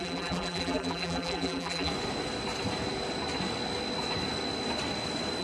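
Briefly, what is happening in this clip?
Horizontal flow-wrap packing machine running steadily as it wraps clay bars in film. There is a constant high whine, a few faint clicks, and a steady mechanical hum.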